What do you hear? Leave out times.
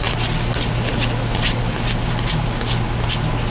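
A stack of cardstock trading cards being flicked through one by one: a string of short, soft clicks and slides as each card is pushed off the stack.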